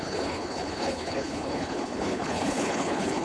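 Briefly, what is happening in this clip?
Freight train passing.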